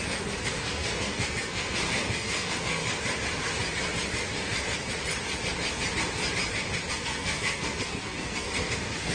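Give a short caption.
Loaded coal freight train rolling steadily past, its steel wagon wheels clattering over the rail joints in a continuous clickety-clack.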